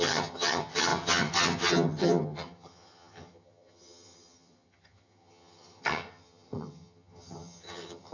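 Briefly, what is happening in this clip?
Screws being driven into a wooden door to fix a door latch.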